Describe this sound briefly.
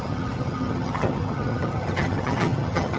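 1987 Komatsu PC200-3 excavator's diesel engine running steadily under load as the bucket digs and scrapes the ground.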